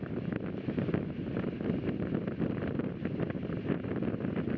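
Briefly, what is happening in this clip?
Rajdhani Express passenger train running at speed.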